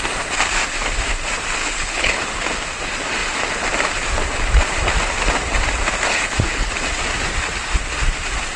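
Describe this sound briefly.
Skis running fast down groomed, hard-packed snow: a steady scraping hiss of the skis on the snow, with wind buffeting the microphone in low rumbling gusts.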